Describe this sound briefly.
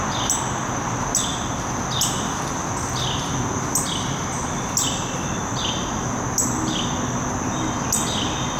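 Woodland ambience.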